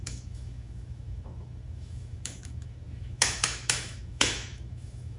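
Small plastic and rubber fidget toys being set down and handled on a foam board: scattered light taps and clicks, with a quick cluster of them about three to four seconds in and two more near the end, over a faint low hum.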